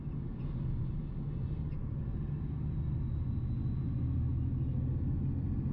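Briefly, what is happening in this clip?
Kenworth T800 dump truck's diesel engine and road noise heard from inside the cab as the truck pulls steadily up an on-ramp and onto the freeway.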